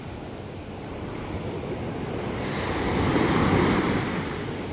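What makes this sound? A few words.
ocean waves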